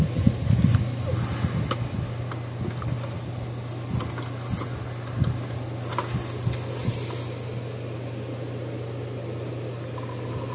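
Small clicks and taps of pliers and a soldering iron working the leads on a circuit board, busiest in the first two seconds, over a steady low hum.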